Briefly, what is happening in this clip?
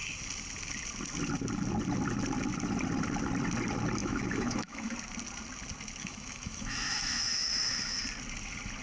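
Scuba diver breathing through a regulator underwater.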